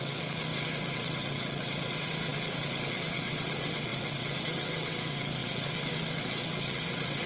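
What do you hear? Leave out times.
Gravely 5640 walk-behind tractor's 12 hp Kohler single-cylinder engine running steadily while its stump-grinder cutter wheel chews into a tree stump.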